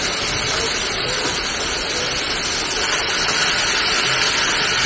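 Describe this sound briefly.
Steady hiss of water.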